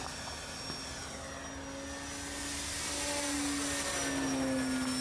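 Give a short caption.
Thunder Tiger E-Hawk 1500 electric glider running under power, heard faintly.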